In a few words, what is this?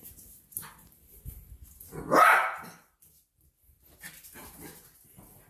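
dog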